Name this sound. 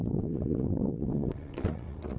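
wind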